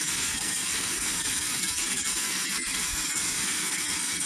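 Business jet's turbofan engines running, a loud steady roar with a high whine over it. The sound cuts out for an instant about three seconds in.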